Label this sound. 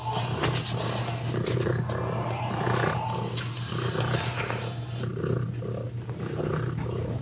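cat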